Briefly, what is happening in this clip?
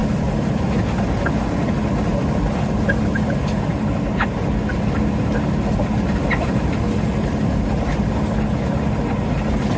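Semi-truck's diesel engine and tyre noise, running steadily at highway cruising speed, heard from inside the cab.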